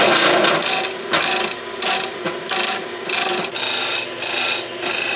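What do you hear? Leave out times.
A wood lathe running while a hand-held turning tool cuts the edge of a spinning plywood disc, shaping it into a belt pulley.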